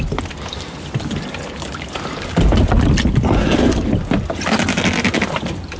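Soft plastic Softplast 3D goose decoys and gear being handled in an inflatable boat: irregular knocks, scrapes and rustling, louder and busier from about two and a half seconds in.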